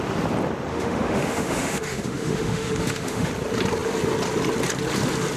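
Sport-fishing boat's engine running under wind buffeting on the microphone, with a steady tone joining about two seconds in.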